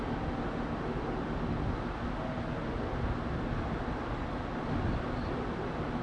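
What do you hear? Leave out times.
Steady background rumble of a railway station platform, with a low hum running under it and no train passing on the near tracks.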